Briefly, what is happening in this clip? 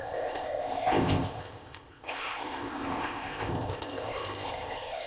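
Sharp knocks as concrete blocks are set and tapped into place on a block wall.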